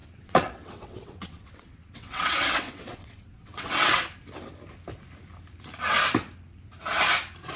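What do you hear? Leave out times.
A series of short scraping and rubbing sounds, with a couple of sharp knocks, from hands-on work.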